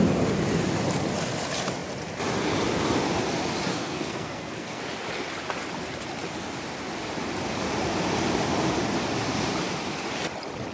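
Sea waves breaking and washing over shoreline rocks, the surf swelling and ebbing.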